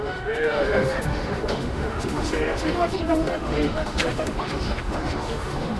Adelfas, Madrid, Madrid, Spain - Pacífico Puente Abierto - Transecto - 02 - Calle Seco
Pacífico Puente Abierto - Transecto - Calle Seco
April 2016